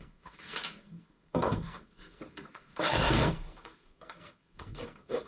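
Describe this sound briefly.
Cordless drill driving screws into wooden door-frame trim in a few short bursts.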